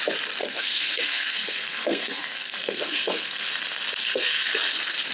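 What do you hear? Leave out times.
Chicken frying in hot oil in a pan over a raised flame, a steady sizzle.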